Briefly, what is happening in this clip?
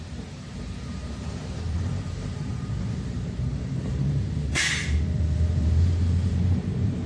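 EN57 electric multiple unit pulling away, heard from inside the carriage.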